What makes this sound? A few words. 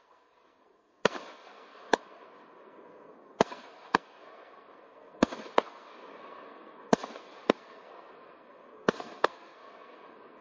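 firework cake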